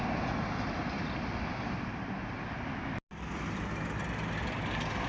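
Street traffic noise, with the engine of a PAZ-320414 Vektor city bus passing. About three seconds in the sound cuts out for a split second, and steady road traffic follows.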